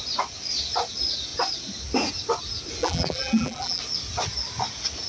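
Birds calling: a quick, continuous run of short, high chirps, with a few lower clucking calls, the loudest a little past halfway.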